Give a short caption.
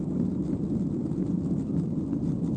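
Boeing 737-800's CFM56 turbofan engines at takeoff power, heard from inside the passenger cabin during the takeoff roll: a steady, loud low rumble.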